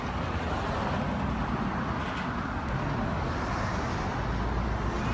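Steady low rumble of road traffic and vehicles.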